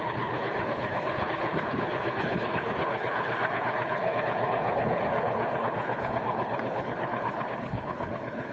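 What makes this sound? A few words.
diesel locomotive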